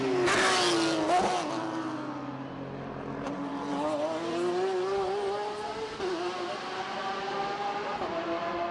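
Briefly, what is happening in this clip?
Endurance race cars passing one after another close by, several loud passes with engine pitch falling and rising as they brake, downshift and pull away. Some engine sound hangs on steadily between passes.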